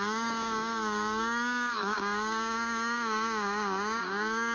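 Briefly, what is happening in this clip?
Stihl two-stroke chainsaw running under load as it rips lengthwise along a squared log in freehand milling.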